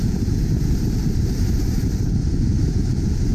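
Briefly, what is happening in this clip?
Steady wind and road rumble of a car cruising at freeway speed, picked up by a GoPro mounted on the outside of the car. The noise is even and unchanging, heaviest in the low rumble.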